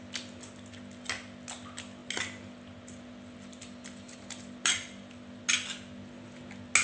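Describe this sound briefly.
Metal spoon stirring a wet, chunky fruit sauce in a stone mortar (cobek).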